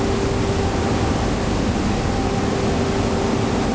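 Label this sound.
car wash blower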